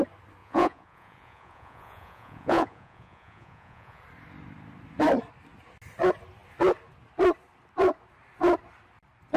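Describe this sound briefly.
Anatolian shepherd barking.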